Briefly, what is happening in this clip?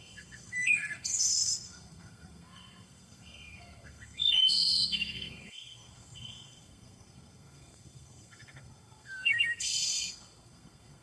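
Small birds chirping.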